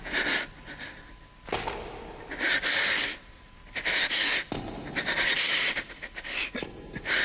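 A man breathing heavily in a series of harsh, uneven breaths, with short pauses between them.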